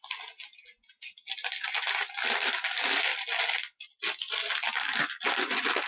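Clear plastic packaging crinkling as it is handled. It is light at first, then dense from about one and a half seconds in, with a brief pause about four seconds in.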